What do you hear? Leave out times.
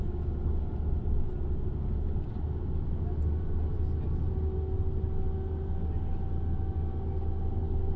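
Bus travelling on a highway, heard from inside the cabin: a steady low rumble of engine and road noise.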